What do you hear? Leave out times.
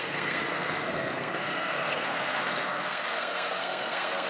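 Racing lawn tractor's small engine running at high revs as it laps a dirt track.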